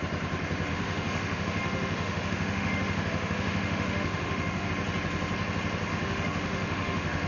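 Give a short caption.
Yamaha SR500's single-cylinder four-stroke engine idling steadily at an even pace.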